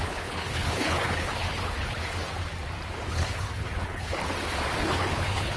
尖山村, Huxi Township - At the beach
At the beach, Sound of the waves
Zoom H2n MS +XY
Penghu County, Husi Township, 204縣道, 21 October